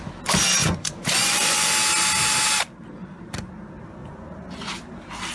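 Cordless drill-driver spinning up and running steadily with a whine for about a second and a half, then stopping abruptly, as it drives out a screw from a washing machine's back panel. A couple of sharp knocks come just before it, and a single click follows.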